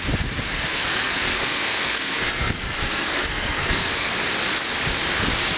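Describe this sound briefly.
Steady rain and gusting wind of a tropical storm, with the wind buffeting the microphone in uneven low rumbles.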